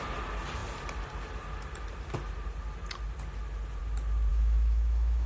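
A few scattered light clicks over a low rumble; the rumble swells about three and a half seconds in and fades near the end.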